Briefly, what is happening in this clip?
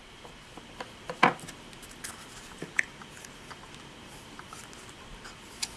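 Hands working Play-Doh out of plastic tubs and into a plastic mold: scattered light knocks and clicks of plastic on plastic and on the tabletop.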